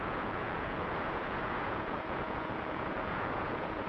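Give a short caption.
Steady rush of wind and propeller noise on the onboard camera of a HobbyZone SuperCub RC plane in flight, with a faint steady whine from its Turnigy XP 3536 brushless electric motor.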